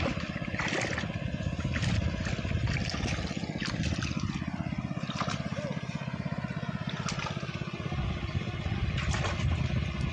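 A small engine running steadily, with intermittent splashing and sloshing of feet wading through shallow muddy water.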